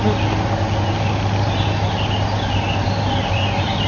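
Outdoor ambience: a few faint, short, wavering bird calls over a steady low hum.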